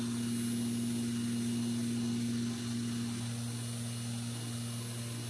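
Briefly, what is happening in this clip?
CNC router's HSD spindle cutting grooves into a white plastic sheet, with a steady machine drone holding a strong hum.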